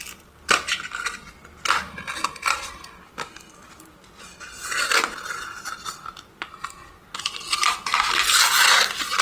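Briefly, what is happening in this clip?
A paper medicine pouch being torn open by hand in a series of short rips and crinkles with sharp snaps.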